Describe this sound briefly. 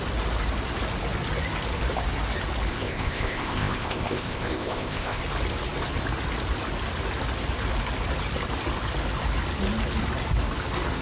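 Steady rushing noise of running water.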